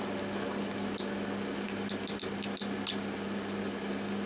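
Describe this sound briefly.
Budgerigar grinding its beak: runs of small, dry, irregular clicks coming in short bouts, the sound of a relaxed, drowsy budgie, over a low steady hum.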